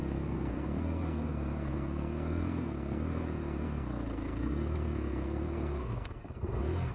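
2019 KTM 500 EXC-F's single-cylinder four-stroke engine pulling hard in second gear on a hill climb, its revs rising and falling. There is a brief rev near the end.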